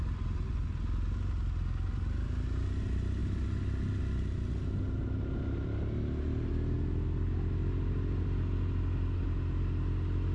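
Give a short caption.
Motorcycle engines running with a deep, steady rumble, their pitch rising and falling several times.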